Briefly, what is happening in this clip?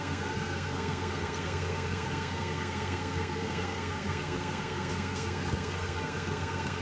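Steady machine hum in a kitchen, with a few faint clicks of a kitchen knife against a plastic cutting board as it cuts through cooked chicken drumsticks.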